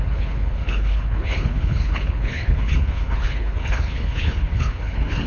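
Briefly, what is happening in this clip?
A twin-section 2M62 diesel freight locomotive with two-stroke diesel engines rumbling as it pulls a freight train past.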